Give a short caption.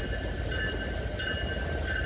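A string of diesel-electric freight locomotives rolling past close by. Their engines make a heavy, steady low drone, with several thin, steady high tones held above it.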